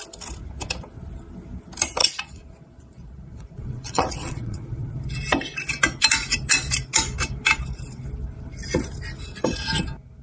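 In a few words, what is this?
power drill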